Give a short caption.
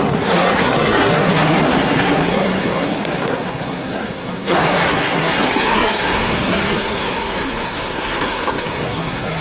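Suzuki Jimny off-roader crawling over a dirt track, its engine running at low speed with tyre and suspension noise over rough ground. The sound changes abruptly a few times.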